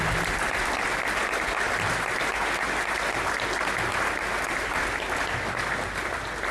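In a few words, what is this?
applause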